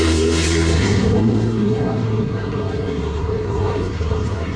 Silverstone Circuit, Towcester, UK - british motorcycle grand prix 2019 ... moto grand prix ... fp3 ...
british motorcycle grand prix 2019 ... moto grand prix ... free practice three ... maggotts ... lavaliers clipped to bag ...